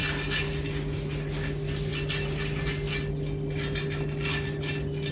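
Silicone pastry brush stroking oil over a glass baking dish: faint, irregular rubbing strokes over a steady low hum.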